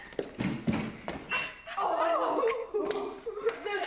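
A few dull thuds in a large hard-walled hallway, then a loud, drawn-out wavering voice from about halfway through.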